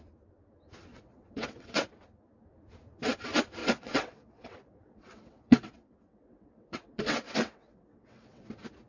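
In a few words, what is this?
snow shovel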